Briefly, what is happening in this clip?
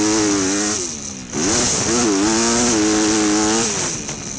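Motocross bike engine revving hard through two long pulls on the throttle, each time easing off briefly.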